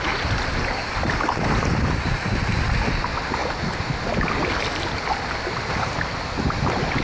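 Water splashing and trickling around a paddled homemade bamboo kayak, with many small scattered splashes and drips. Wind rumbles on the microphone underneath.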